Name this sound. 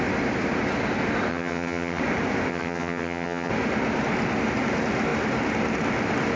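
train station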